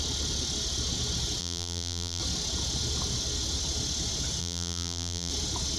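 Steady background noise: a low rumble under an even high hiss, with no distinct event.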